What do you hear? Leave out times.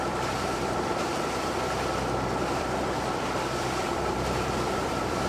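A boat's engine running steadily underway, with a constant high whine over the wash of sea water and wind.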